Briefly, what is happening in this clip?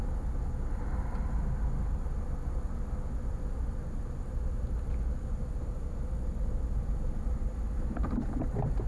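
Car engine idling, heard from inside the cabin as a steady low hum.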